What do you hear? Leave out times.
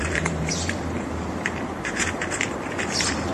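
Two cats chewing dry kibble, a steady run of irregular crisp crunches and clicks.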